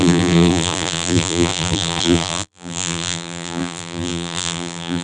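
Piglets grunting: one long grunt, then a few short ones, stopping abruptly about two and a half seconds in. Only faint sounds follow.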